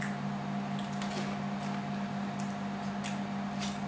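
Steady low electrical hum with a few scattered light clicks, about seven in all, spaced irregularly.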